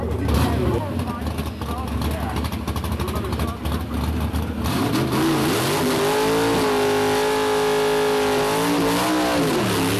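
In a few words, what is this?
drag car engine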